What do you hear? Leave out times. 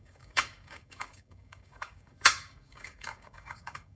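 Handling paper bills and budget envelopes: light rustling and faint ticks.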